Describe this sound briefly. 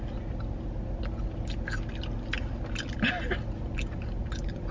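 A person chewing fast food close to the microphone: scattered small wet clicks and mouth noises.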